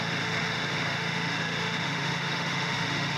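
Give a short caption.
An engine running steadily, an even, unchanging hum with a strong low band.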